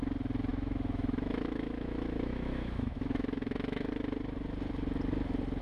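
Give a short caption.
Motorcycle engine running under way over a rough gravel track, its pitch rising and falling with the throttle, with occasional knocks from the rough surface.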